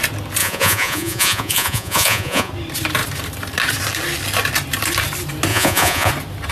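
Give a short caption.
Cardboard packaging being handled: boxes and inserts knocked and set down.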